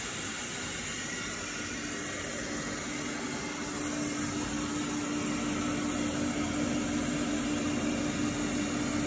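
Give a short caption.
Four-head 1325 CNC wood router running, a continuous machine noise with a steady tone.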